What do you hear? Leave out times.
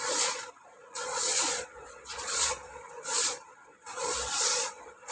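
A short grass broom sweeping a concrete floor in about ten separate brushing strokes, each a dry scratchy swish.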